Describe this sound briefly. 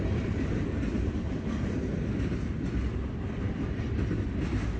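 Freight cars carrying trash containers rolling past on steel wheels: a steady heavy rumble on the rails, with irregular clicks and clacks as the wheels pass over the track.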